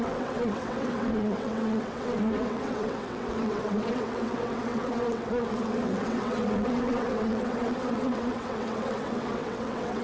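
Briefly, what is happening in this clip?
Honey bees buzzing in large numbers close by: a loud, steady hum whose pitch wavers constantly.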